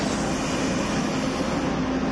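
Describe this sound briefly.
DR1000 diesel railcar's engine running with a steady hum.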